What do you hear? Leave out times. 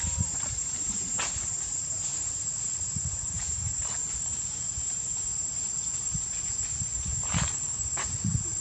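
Insects droning in one steady, high-pitched note, over a low rumble with a few soft knocks and rustles.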